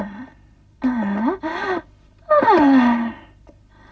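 A woman moaning in three drawn-out cries, the last and loudest sliding down in pitch.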